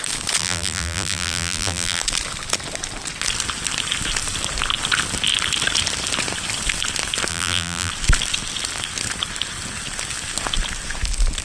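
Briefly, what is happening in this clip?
Eggs frying in hot oil in a pan over an open wood fire, sizzling and spitting, mixed with the crackle and pops of the burning wood.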